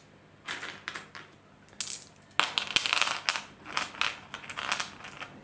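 A handful of dice clicking together as they are shaken in the hand and rolled out onto a gaming mat. The clatter comes in scattered clicks, densest about two and a half seconds in.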